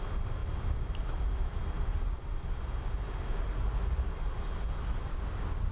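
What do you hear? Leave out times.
Jet airliner engines running: a loud, steady low rumble with a faint high whine over it for much of the time.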